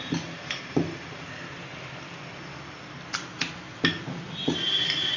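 A wooden rolling pin rolling out chapati dough on a stone countertop, with irregular knocks as the pin and hands strike the counter.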